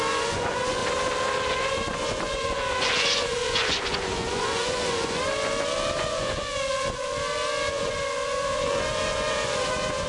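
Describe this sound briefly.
Motors and propellers of a 250-size FPV racing quadcopter, heard from its onboard camera: a steady buzzing whine made of several close pitches that waver up and down with throttle, dipping and swooping a few times, over wind rumble on the microphone.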